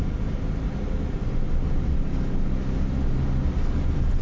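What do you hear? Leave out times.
Vehicle interior driving noise: a steady low rumble of engine and tyres on the road, heard from inside the cabin as it moves with traffic.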